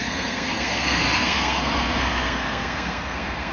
Soundscapes > Urban
auto5 copy
car, traffic, vehicle